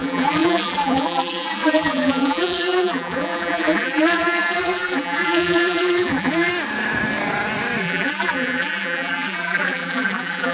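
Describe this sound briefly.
Two radio-controlled monster trucks driving on gravel, their motors running with a pitch that keeps rising and falling as they speed up and slow down.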